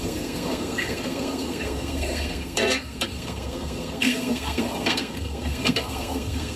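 Wooden spoon stirring chopped okra in a metal bowl, with a scattering of knocks and scrapes against the bowl, most in the second half.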